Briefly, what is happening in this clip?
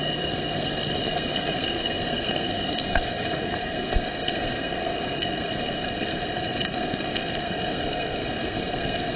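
Underwater ambience picked up through a camera housing: a steady faint hiss with thin, faint whining tones.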